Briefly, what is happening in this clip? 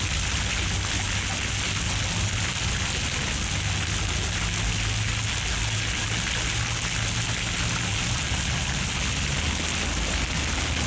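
Fountain water jets splashing into a shallow stone basin: a steady, even hiss of falling spray, much like rain on a hard surface.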